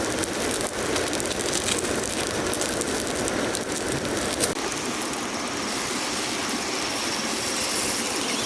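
Wood campfire burning: a steady hiss with faint scattered crackles from the logs and embers, with fish grilling over it.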